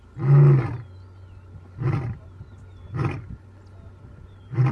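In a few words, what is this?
lion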